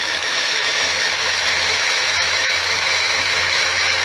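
Small electric mini chopper running steadily, its motor whirring as it purees a tomato.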